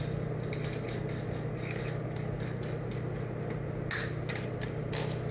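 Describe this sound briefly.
Scattered metallic clinks and knocks of hardware and tools being handled.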